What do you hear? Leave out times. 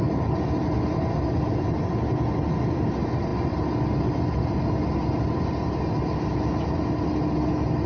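Diesel truck tractor heard from inside the cab, its engine running steadily at cruising speed, with road and tyre noise from the wet asphalt.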